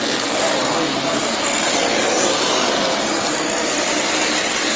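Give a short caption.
Steady background din of an exhibition hall, a continuous wash of noise with no clear words.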